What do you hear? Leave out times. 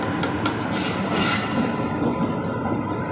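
Passenger train running along the track, heard from on board: a steady rumble of wheels and running gear with a faint whine.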